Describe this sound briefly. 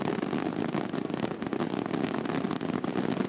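Fireworks display in a dense, unbroken barrage: many bangs overlapping into one continuous loud din with no pause.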